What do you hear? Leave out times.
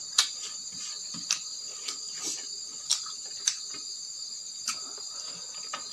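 Eating by hand from a steel plate: irregular sharp clicks and smacks of chewing and of fingers working rice against the plate. Behind them runs a steady high chirring of crickets.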